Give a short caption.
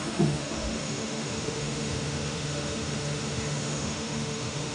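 Mazak INTEGREX 200-IV multi-tasking lathe running, a steady hum with several fixed tones while its milling head moves to a new position.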